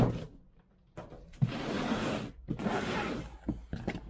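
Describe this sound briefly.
A cardboard box being unpacked: tape slit with a utility knife, flaps pulled open, and bubble wrap rustling and crinkling as the radiator inside is pulled out and cut free.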